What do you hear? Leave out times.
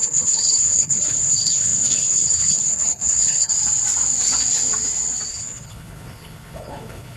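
Outdoor insect chorus.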